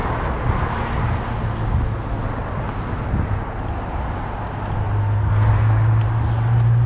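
Wind rushing over the microphone and rolling road noise from a scooter ride, under a low steady hum that grows louder over the last few seconds.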